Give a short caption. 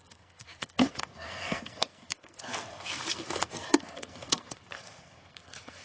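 A small wooden mailbox being opened, with a few sharp knocks and clicks. A bundle of paper envelopes rustles and shuffles as it is pulled out and handled.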